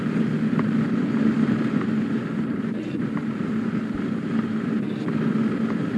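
Steady low hum with a faint hiss, the ambient sound under old news film, with a brief dropout about a quarter of half a second in.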